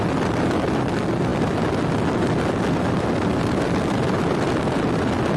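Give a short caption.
Cruiser motorcycle ridden at steady road speed: the engine running and wind rushing over the microphone make a loud, even noise with no change in pitch.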